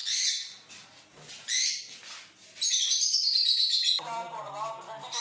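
A room of caged lovebirds chirping and chattering, many high chirps overlapping in quick succession. Near the end a brief low hum, like a person's voice, comes in underneath.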